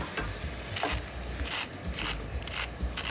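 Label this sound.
stirring pot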